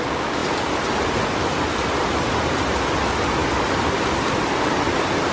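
Heavy torrential rain pouring steadily onto floodwater and trees.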